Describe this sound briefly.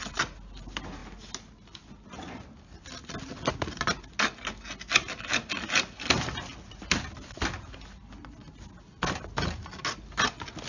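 Dogs scratching and rummaging after a mouse.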